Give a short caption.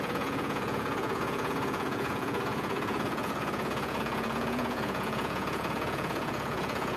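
Farmtrac tractor's diesel engine running steadily while the tractor is driven, heard from the driver's seat.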